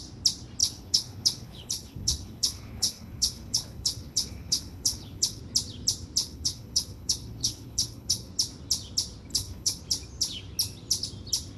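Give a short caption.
Eastern chipmunk giving its repeated alarm chip call.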